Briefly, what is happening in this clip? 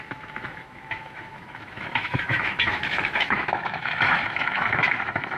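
Loose rock and gravel clattering and rattling on a quarry slope. There are a few sharp knocks of stone on stone early on.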